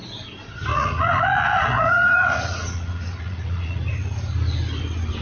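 A rooster crows once, starting about a second in and lasting about a second and a half.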